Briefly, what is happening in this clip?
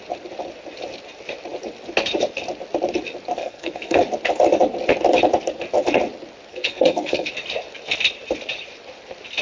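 Wolfdog pawing at a sliding glass door: claws clicking and scraping on the glass and frame, heard through a security camera's microphone.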